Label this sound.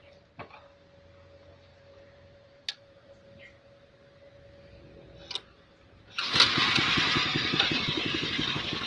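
small engine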